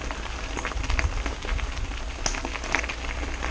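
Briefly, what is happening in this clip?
Mountain bike tyres crunching and rolling over a loose gravel track, with many small sharp clicks from stones and the bike rattling.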